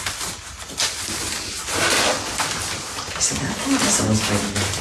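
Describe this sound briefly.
Puppies moving about on wrapping paper spread on the floor: scattered sharp clicks and rustling.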